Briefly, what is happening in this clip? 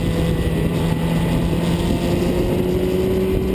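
Car engine running as it drives.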